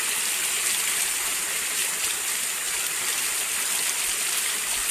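Water of a small stream running steadily, an even rushing hiss with no breaks.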